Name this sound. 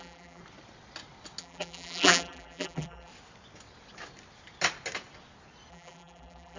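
cordless drill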